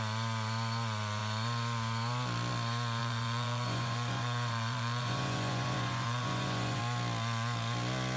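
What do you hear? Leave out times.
Petrol chainsaw running at high revs while cutting through a log, its note wavering as the chain bites under load.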